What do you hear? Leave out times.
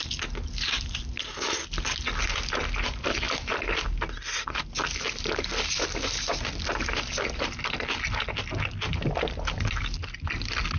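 Close-miked eating sounds: a handmade burger being bitten and chewed, with dense, irregular crunching and crackling throughout.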